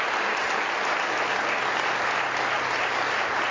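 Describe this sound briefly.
Audience applauding, a roomful of people clapping steadily as a speaker finishes his talk.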